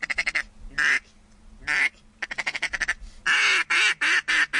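Duck call blown by mouth, mixing quick feeder chatter with quacks. A fast run of short ticking notes is followed by two single quacks. A second fast run follows, then a series of loud, drawn-out quacks near the end in the manner of a comeback call.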